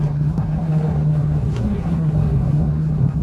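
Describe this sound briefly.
Small inflatable sailing catamaran underway: water rushing past the hulls and wind noise.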